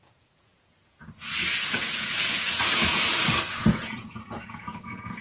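Kitchen mixer tap running into a stainless steel sink for about two and a half seconds, then turned off with a single sharp knock, the loudest sound; quieter water sounds follow.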